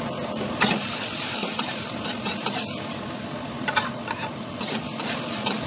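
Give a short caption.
Squid and green chilies stir-frying in a metal wok: steady sizzling.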